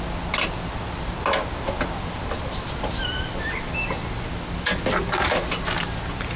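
Small metallic clicks and taps of a hand tool working a screw on a barrel bolt fitted to a tool-chest drawer: two single clicks in the first two seconds, then a quick cluster of clicks about five seconds in.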